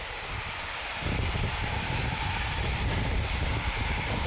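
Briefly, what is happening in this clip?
Eurofighter Typhoon jets taxiing, their twin EJ200 turbofans running at taxi power with a steady high whine over a rushing hiss.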